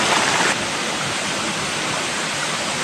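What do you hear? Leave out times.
Forest stream running, a steady rush of water.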